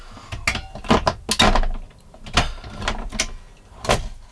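Roof hatch above a truck camper's cab-over bunk being pushed open and climbed through: a run of knocks and clunks from the hatch frame and the camper body, the loudest about one and a half seconds in.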